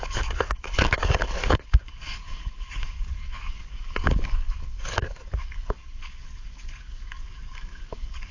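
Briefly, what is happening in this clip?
Footsteps knocking along a concrete pipe over a steady hiss of flowing creek water, with wind rumbling on the microphone.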